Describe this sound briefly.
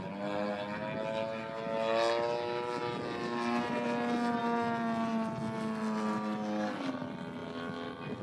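Radio-controlled Extra 300 aerobatic model plane's engine and propeller, its pitch rising and falling constantly as the throttle is worked through aerobatic manoeuvres.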